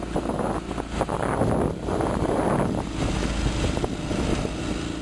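Strong wind buffeting the microphone and water rushing past the hulls of a small sailing catamaran under way, a loud, rough rumble that cuts off abruptly near the end.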